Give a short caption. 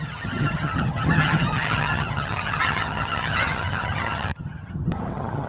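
A flock of greater white-fronted geese calling in flight.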